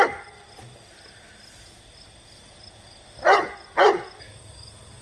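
A dog barks three times: once right at the start, then twice in quick succession about three seconds in.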